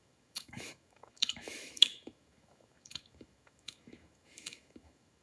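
Wet mouth sounds of a person tasting a mouthful of beer: a scatter of short lip and tongue smacks and clicks, with a brief hiss and the loudest click about two seconds in.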